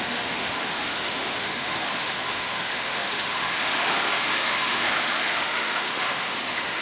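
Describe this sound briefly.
Electric model train running on its track around the Christmas tree.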